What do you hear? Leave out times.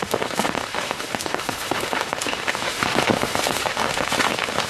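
Rain falling steadily, with many close drops pattering on surfaces.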